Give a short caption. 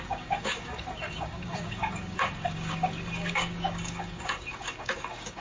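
Wooden spatula knocking and scraping against a pot as fish steaks are turned in simmering sauce, with a few sharp knocks.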